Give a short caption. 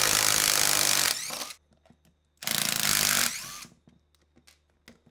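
A power drill run in about ten trigger bursts.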